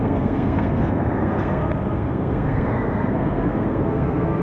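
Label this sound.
crowd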